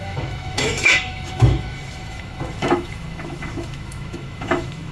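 A spatula stirring a thick curry in a metal kadhai, clanking and knocking against the pan a few times. The sharpest clank, with a short ring, comes about half a second in.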